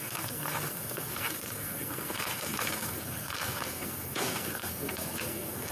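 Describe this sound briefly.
Irregular light clicks and taps at an uneven pace.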